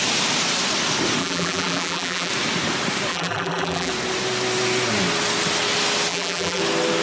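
Heavy rain falling steadily, an even hiss of rain onto the ground, puddles and leaves, with a brief low hum in the middle.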